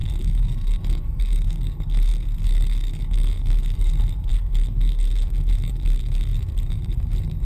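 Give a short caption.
Steady low rumble of a car driving, heard from inside the cabin: engine and tyre noise.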